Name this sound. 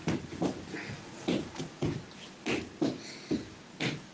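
clicks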